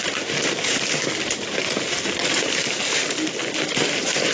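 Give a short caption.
Cellophane wreath bag crinkling irregularly as hands gather and tie it at the top.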